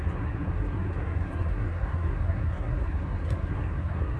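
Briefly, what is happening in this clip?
A film soundtrack's low rumble fading out.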